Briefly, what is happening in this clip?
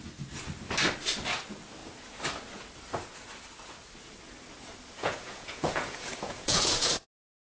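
Scattered knocks and rustles from a small dog and its handler searching over a bed.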